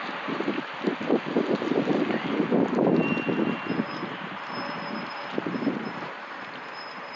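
Gusts of wind buffeting the microphone in irregular bursts, strongest about one and a half and three seconds in, with a smaller gust near six seconds, over a steady outdoor hiss.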